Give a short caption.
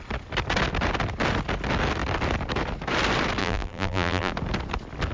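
Wind buffeting the microphone of a camera carried by a moving skier, loud and gusting, mixed with alpine skis hissing and scraping over the snow.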